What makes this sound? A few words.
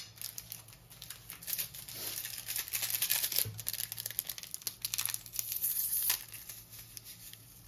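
plastic sachet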